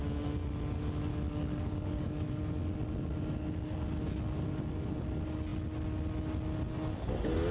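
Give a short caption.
Yamaha DT 200's single-cylinder two-stroke engine pulling hard through the gears.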